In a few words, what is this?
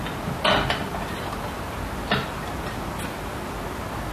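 drill press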